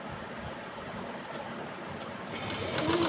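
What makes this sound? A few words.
sewing machine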